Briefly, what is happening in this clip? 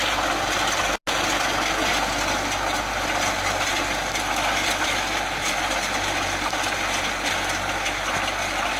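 IMT 577 tractor's diesel engine running steadily under load, driving a Maschio rotary power harrow whose tines churn through the soil.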